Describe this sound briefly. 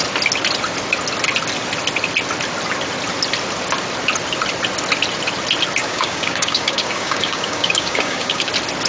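Water trickling steadily, with scattered small drip-like clicks.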